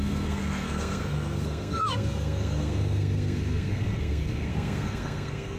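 A baby monkey gives one short squeak, falling in pitch, about one and a half seconds in, over a steady low rumble.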